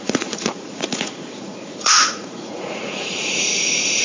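Small handling sounds: a few faint clicks and crinkles, then one loud sharp snap about two seconds in, followed near the end by a steady high hiss.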